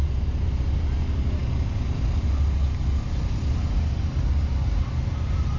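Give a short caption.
A continuous low rumble from a vehicle, with voices in the background.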